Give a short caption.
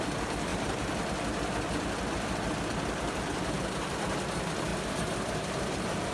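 Rice mill running steadily: a loud, even machine drone with a fast low pulse as the mill hulls the rice, milled grain and husk pouring down its chutes.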